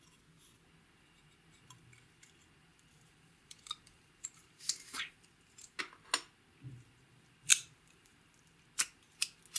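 Sharp clicks and snaps of a plastic slime container being handled and opened, starting about three and a half seconds in, then clear slime pulled out of it with sticky pops.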